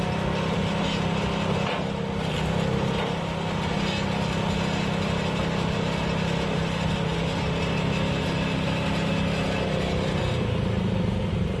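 The small gas engine of a DR K34 kinetic log splitter runs steadily while logs are split, with a log cracking apart about one and a half seconds in.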